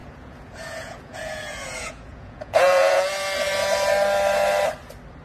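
Handheld electric strapping tool working on yellow plastic strap. Two short motor whines that sag in pitch as it tensions the strap, then a click and a loud steady buzz for about two seconds as it friction-welds the strap ends, cutting off sharply.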